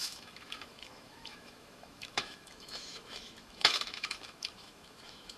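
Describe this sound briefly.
Metal spoon clinking against blood cockle shells and a metal tray as cockles are scooped from a spicy cockle salad.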